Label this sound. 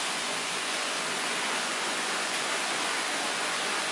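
roof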